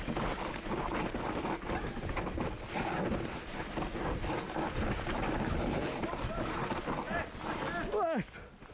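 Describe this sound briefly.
Mountain bike descending a dirt forest singletrack: continuous tyre and trail noise with the bike rattling over the rough ground, and wind buffeting the camera microphone.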